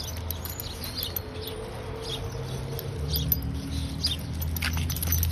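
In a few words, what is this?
dog footsteps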